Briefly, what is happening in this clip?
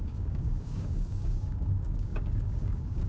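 Rolls-Royce Cullinan SUV driving on a gravel and dirt fire road.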